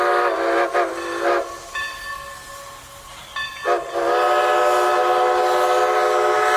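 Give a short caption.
Steam locomotive whistle blown in the grade-crossing pattern.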